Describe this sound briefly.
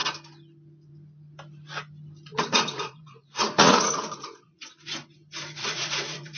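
Screwdriver and sheet-metal parts of a fogging machine's exhaust silencer being worked by hand. A few light clicks come first.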